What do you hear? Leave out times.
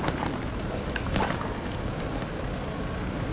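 A bicycle rolling over stone-paved cobbles, with a steady low rumble of wind on the microphone and scattered short knocks and rattles from the bumps.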